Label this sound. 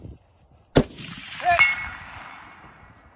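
rifle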